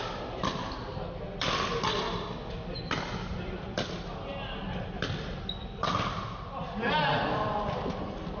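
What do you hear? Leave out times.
Pickleball paddles striking a plastic ball in a rally: sharp pops at irregular intervals, a dozen or more, echoing in a gymnasium, with voices in the background.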